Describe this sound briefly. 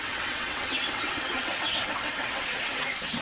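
Water poured over a dog during a bath, splashing and running onto a concrete floor, with birds chirping now and then.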